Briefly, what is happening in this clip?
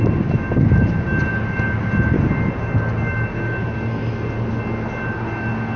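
Nippon Sharyo diesel multiple unit idling at the platform: a steady low diesel hum with a thin, steady high whine over it.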